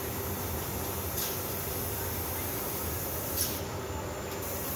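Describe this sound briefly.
Steady loud rumble and hum of paint-booth machinery and ventilation.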